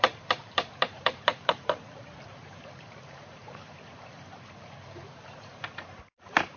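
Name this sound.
hammer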